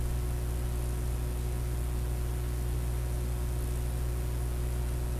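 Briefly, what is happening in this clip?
Steady low electrical hum with an even hiss underneath; no distinct clicks or clock ticks stand out.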